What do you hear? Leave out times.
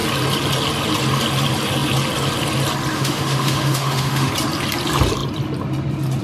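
Tap water running into a bathroom sink while makeup brushes are washed and rubbed over a silicone brush-cleaning pad, over a steady low hum.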